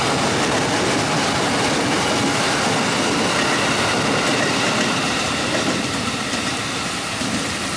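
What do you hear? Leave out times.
Heavy rain falling steadily while a KRL electric commuter train passes close by.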